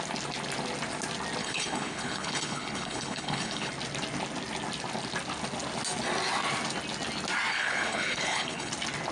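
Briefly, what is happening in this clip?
Thickened eggplant sauce simmering in a pan with a steady hiss, a metal ladle stirring it and knocking against the pan several times.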